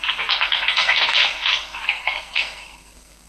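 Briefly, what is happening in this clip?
Computer keyboard typing.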